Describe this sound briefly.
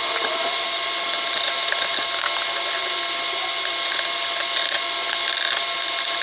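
Utility knife blade scoring and cutting through cardboard on a wooden bench, with scattered small clicks and scrapes as the cardboard is handled and folded, over a steady background hiss.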